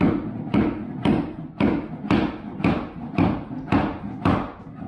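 Hammer blows tapping a snap-together laminate flooring plank end-on to close the gap at its end joint: about nine sharp knocks, roughly two a second, that stop near the end as the joint seats.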